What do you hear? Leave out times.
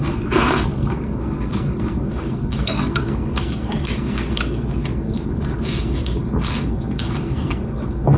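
Close-up eating of black bean noodles: steady chewing and wet mouth clicks.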